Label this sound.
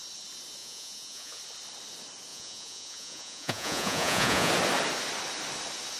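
ocean waves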